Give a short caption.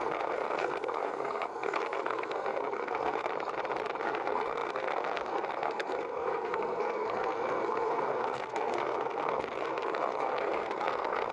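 Steady rush of wind and tyre noise from a racing bicycle moving at speed, with wind blowing on the microphone.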